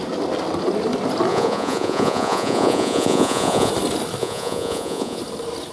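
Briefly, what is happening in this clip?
OO-gauge model steam tank locomotive running on its track.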